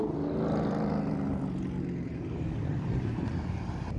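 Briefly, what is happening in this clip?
A car engine accelerating hard as it drives past.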